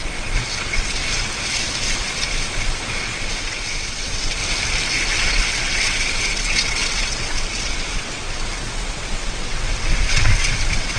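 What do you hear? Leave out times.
Riding noise from a Surly Mukluk fat bike on a dirt and grass track: wind buffeting the camera microphone, with the fat tyres rolling and a hiss that comes and goes.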